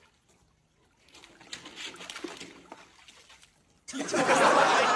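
A golden retriever jumping into a swimming pool: a loud splash about four seconds in, after softer splashing and movement at the water's edge.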